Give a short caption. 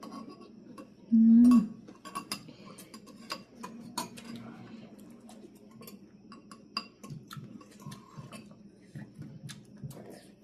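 Forks and spoons clinking and scraping against ceramic bowls of noodle soup as it is eaten, in scattered light clicks.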